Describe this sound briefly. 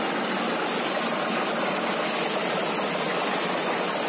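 Borewell drilling rig running while it drills: a loud, steady mechanical din with an even hiss that does not let up.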